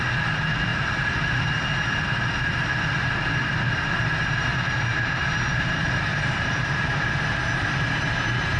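Aircraft turbine engines running steadily: an even whine over a low rumble, with no change in pitch or level.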